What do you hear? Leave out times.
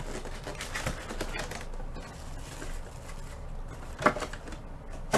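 Foil trading-card packs being handled and set down on a table.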